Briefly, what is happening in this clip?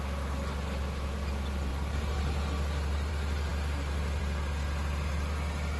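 Heavy diesel engine of earthmoving machinery running steadily with a deep low hum.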